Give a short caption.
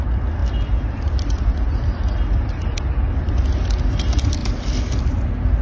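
Wind buffeting the microphone: a steady low rumble that swells and dips.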